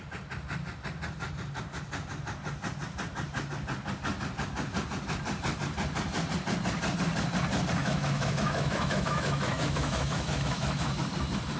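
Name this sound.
steam train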